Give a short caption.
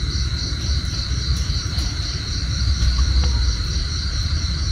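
Insects trilling steadily: a high, fast-pulsing drone on two close high pitches, over a low background rumble.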